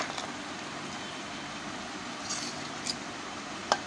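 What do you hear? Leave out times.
Steel ladle clinking against the karahi and plate as cooked mutton is dished out: a few sharp clicks over a steady background hiss.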